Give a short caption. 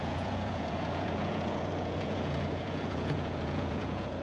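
Semi-truck diesel engine idling steadily, heard from inside the cab.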